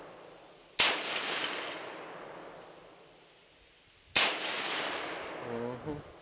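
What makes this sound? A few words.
rifle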